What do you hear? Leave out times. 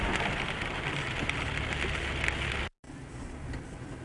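Steady tyre and road noise of a car driving on rain-soaked, flooded pavement, heard from inside the cabin.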